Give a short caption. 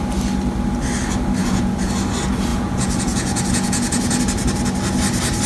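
Felt-tip marker scratching across paper in many quick, short strokes as an area is coloured in, faint, over a steady low hum.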